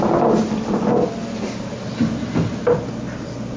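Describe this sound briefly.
A few light knocks and taps from handling, spread out with gaps between them.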